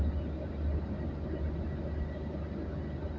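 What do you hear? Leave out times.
Road and engine noise inside a moving car on a highway.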